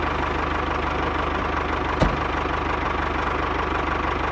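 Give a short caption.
Tractor engine running steadily.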